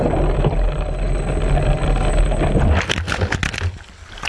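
Rushing, churning water heard from a drone camera dunked in a rocky stream or waterfall: a dense low rumble, then a run of sharp knocks from about three seconds in as it tumbles. The sound gets quieter near the end.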